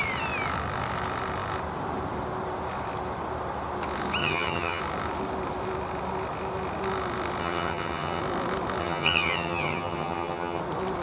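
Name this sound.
buzzard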